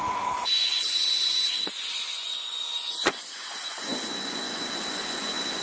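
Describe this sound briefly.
Conair handheld hair dryer running on hot, a steady blowing whoosh with a whine, aimed at the airbox's heat flap.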